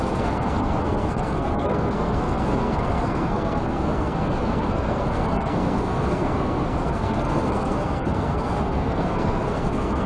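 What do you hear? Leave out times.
Steady road and engine noise of a vehicle cruising at highway speed, heard from inside the cab through a dash-cam microphone. The rumble stays level throughout, with no distinct events.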